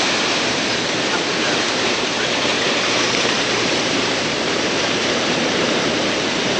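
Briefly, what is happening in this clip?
Steady rushing noise of wind buffeting the microphone over choppy, whitecapped sea water churning below.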